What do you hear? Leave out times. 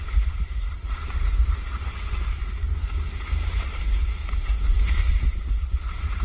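Low wind buffeting on the camera microphone.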